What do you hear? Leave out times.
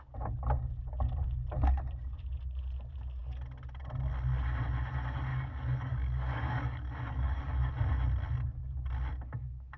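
Wind buffeting the microphone with a low rumble as a sailboat moves under sail, water rushing along the hull and a few scattered knocks.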